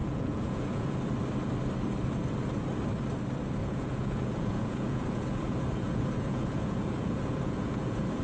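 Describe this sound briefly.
1979 Dodge D300 pickup's 360 V8 with a four-barrel carburettor, heard from inside the cab. It drones steadily at a constant cruise, with road and wind noise.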